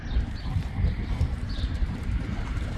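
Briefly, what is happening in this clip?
Hooves of yearling Friesian horses trotting and cantering on sand footing: a continuous run of dull thuds.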